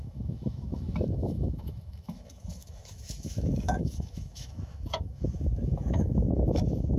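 Irregular clicks, knocks and rustling as a new CV axle is handled and worked into place through the front suspension, with gloved hands and metal parts bumping together.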